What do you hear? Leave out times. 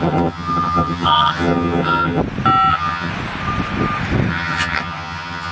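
Backup alarm of a Sperry Rail Service hi-rail inspection truck beeping steadily as the truck reverses along the track.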